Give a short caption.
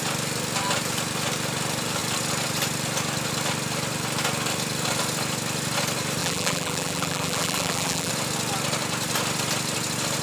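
Small engine of a water-well drilling machine running steadily as it drives the drill.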